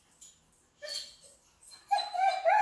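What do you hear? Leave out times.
A dog whining and yipping.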